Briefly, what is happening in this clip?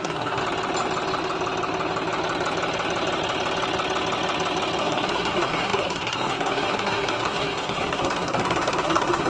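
John Deere 5405 tractor's three-cylinder diesel engine running steadily close by, a low regular diesel knock with no change in speed.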